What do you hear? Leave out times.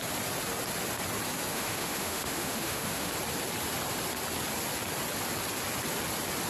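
Steady rush of water: a fast-flowing, rain-swollen river with several thin waterfalls splashing down a rock face into it.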